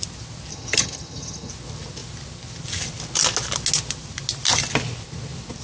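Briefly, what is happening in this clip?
Short scattered clicks, taps and crinkles of pearl embellishments, their plastic packing and the card being handled on a craft table.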